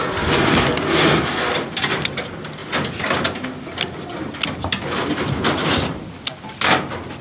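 Steel reinforcing bars and binding wire on a slab's rebar mesh clinking and rattling as they are handled, in scattered light clicks, with one sharp, loud knock about six and a half seconds in.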